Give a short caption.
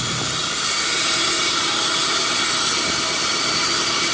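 Chevrolet Duramax V8 turbo-diesel idling through a 5-inch Magnaflow exhaust with an 8-inch tip: a loud, deep, steady idle.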